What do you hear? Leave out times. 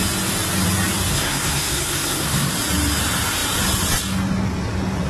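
CNC fiber laser tube cutter cutting 1 mm stainless steel pipe.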